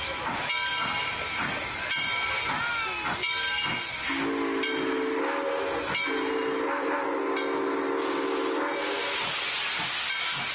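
Steam locomotive hissing steam as it arrives, with one long chime whistle blast starting about three and a half seconds in and lasting about five seconds, its pitch wavering briefly as it is blown. High ringing tones sound over the hiss before the whistle.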